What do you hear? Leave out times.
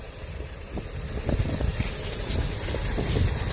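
Scale RC crawler with a brushed 45T motor, its electric drivetrain whirring as it drives over gravel and dry grass, under a steady hiss with low rumbling gusts of wind on the microphone.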